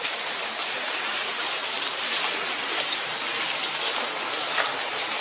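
Steady outdoor background hiss with a thin, constant high-pitched whine over it and a few faint ticks.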